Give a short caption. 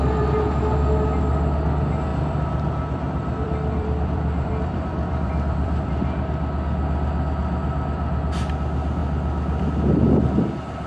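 Amtrak Piedmont passenger train passing at a grade crossing: the locomotive's diesel engine and the passenger cars rumble by.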